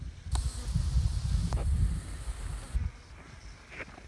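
Wind buffeting the microphone in gusts, with a hiss that starts abruptly about half a second in and cuts off about three seconds in, and two sharp clicks.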